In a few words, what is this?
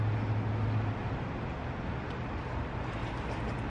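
road traffic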